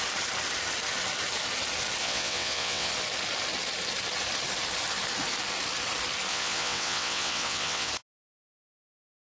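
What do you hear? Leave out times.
Shrimp, okra and green onions sizzling steadily in a hot pan.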